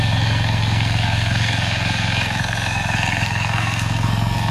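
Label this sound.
walk-behind tractor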